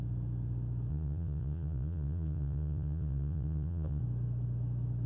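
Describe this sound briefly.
2018 International semi truck's diesel engine running at a steady, held idle speed set through the cruise control, heard from inside the cab as an even low hum.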